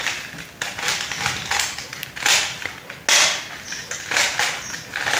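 Plastic 3x3 Rubik's cube being turned by hand, giving faint scattered clicks as its layers snap round, with one sharper clack a little past halfway.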